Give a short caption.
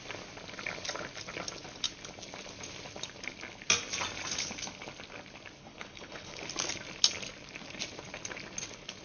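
Tongs clacking against a pan as they move pieces of tilapia around in a simmering sauce, with sharp irregular clicks over a steady low bubbling.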